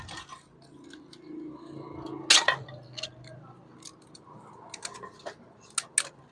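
Handling noise from a gutted CRT television as its copper-wound deflection yoke and wiring are worked loose: scattered clicks and rattles of plastic and metal, the sharpest about two and a half seconds in and a few more near the end.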